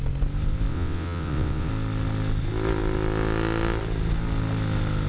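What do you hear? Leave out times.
Honda CBR150R's single-cylinder 150cc engine running through an NJT Racing tri-oval exhaust with the DB killer removed, on the move. The engine note rises and falls with throttle and gear changes.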